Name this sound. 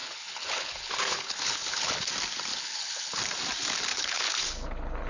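camper van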